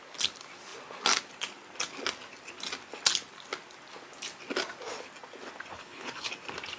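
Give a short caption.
Close-miked chewing and crunching of crispy deep-fried pork leg (lechon pata).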